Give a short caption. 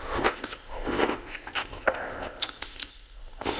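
Close-miked eating of wide noodles: metal spoon and chopsticks clicking and scraping in a stone-glaze bowl, with wet chewing.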